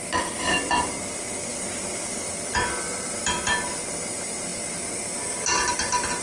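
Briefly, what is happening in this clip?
Metal frying pan clinking and scraping against the gas hob's pan supports as it is tilted and shifted to spread melting butter. The clinks come in three short clusters.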